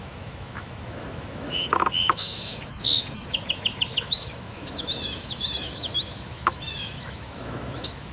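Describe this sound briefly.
Songbirds calling and singing: scattered high chirps.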